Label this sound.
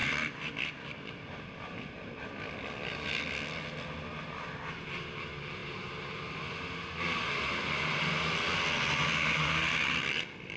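ATV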